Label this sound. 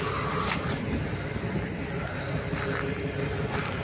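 engine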